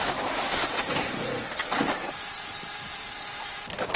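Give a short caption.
Small car's engine running and faltering as it runs out of petrol.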